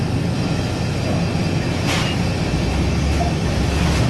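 Steady low rumble of background noise, with a single light knock about one and a half seconds in.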